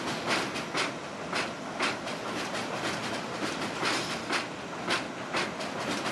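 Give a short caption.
R62A subway train rolling slowly through yard switches.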